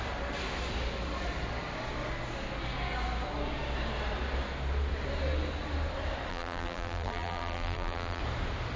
Binaural recording of Astoria metro station
recorded with Soundman OKM + Sony D100
sound posted by Katarzyna Trzeciak
11 June 2017, ~14:00